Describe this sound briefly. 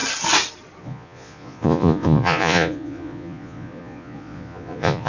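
White cardboard jersey box handled on a tabletop: a short sliding rustle and several knocks and taps as it is turned over, set down and worked at.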